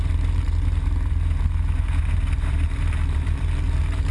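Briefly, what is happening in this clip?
Harley-Davidson Road Glide Custom's V-twin engine running steadily at highway cruising speed: a deep, continuous rumble mixed with the rush of wind over the camera microphone.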